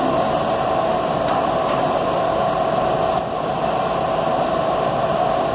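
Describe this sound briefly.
A steady mechanical hum with a constant mid-pitched tone over a low rumbling noise, unchanging throughout.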